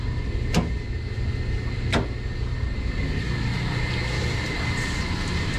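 Steady hum of running circulating pumps and boiler-room machinery, with a thin steady whine above it. Two sharp clicks sound, about a second in and again a second and a half later, as the pump's switch on the electrical disconnect panel is worked.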